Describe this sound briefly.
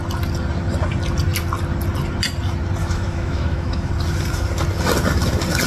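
Eating sounds: a metal spoon clicking against china bowls, chewing, and noodles slurped from a spoon of bakso meatball soup, over a steady low hum.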